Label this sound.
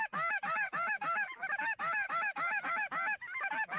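goose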